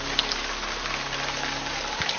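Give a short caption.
Steady rain falling.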